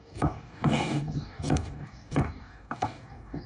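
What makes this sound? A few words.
knife chopping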